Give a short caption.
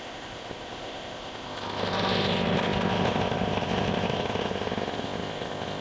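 Steady wash of breaking surf.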